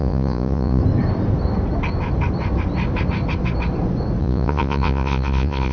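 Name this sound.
doorbell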